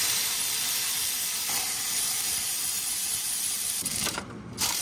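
Power ratchet running to back out the water pump bolts on a Ford 5.4 3V V8, heard as a loud steady hiss with a few short knocks and a brief stop about four seconds in.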